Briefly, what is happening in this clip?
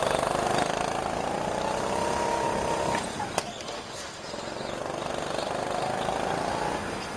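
Kart engine heard onboard during a lap.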